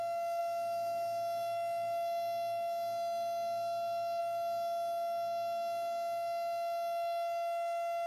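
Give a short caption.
STH-10 siren sounding the Alert signal: one loud, steady tone held at constant pitch.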